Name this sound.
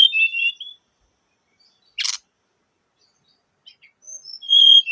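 flycatcher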